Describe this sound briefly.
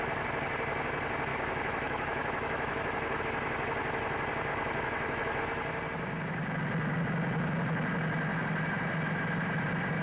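Mobile rice mill driven by a diesel engine, running steadily under milling load with the dense rattle of the hulling and polishing machinery.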